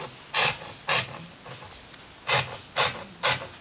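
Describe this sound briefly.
Scissors snipping through quilting cotton, trimming off the seam allowance, in about eight short cuts that come in two groups.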